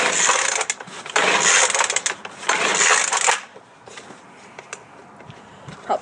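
Recoil starter of a Poulan Pro two-stroke leaf blower pulled hard three times in quick succession, each pull a rasping whir about a second long. It is a cold start on full choke after priming, and the engine does not catch; after the third pull it goes quiet.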